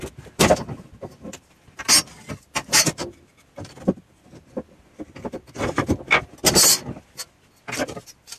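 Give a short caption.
Scattered knocks and clicks of wooden strips being handled.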